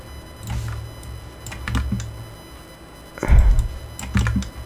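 Computer keyboard keys and mouse buttons clicking now and then as shortcuts are pressed, with one heavier thump about three and a half seconds in.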